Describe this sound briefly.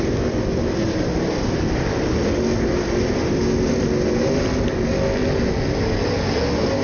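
Dirt Super Late Model's V8 racing engine heard from inside the cockpit, running hard under racing load.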